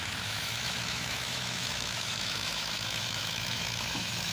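Tractor diesel engines running steadily: a low engine hum under a loud, even hiss.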